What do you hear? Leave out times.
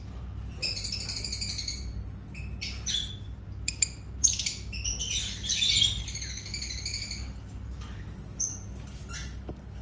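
Caged lovebirds chattering: many overlapping shrill squawks and chirps.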